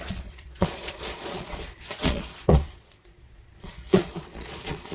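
Packaging in an opened parcel rustling and crinkling as it is handled, with a few sharp crackles and a brief quiet spell just past the middle.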